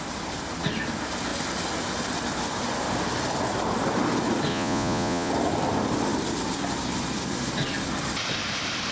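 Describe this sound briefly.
USATC S160 2-8-0 steam locomotive No. 6046 standing still, with a loud, steady hiss of escaping steam.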